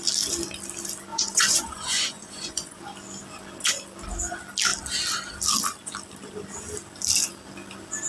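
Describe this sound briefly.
A person chewing a mouthful of rice and hilsa fish close to the microphone: quiet, with many sharp wet mouth clicks and smacks at an uneven pace, and fingers squishing rice on a steel plate.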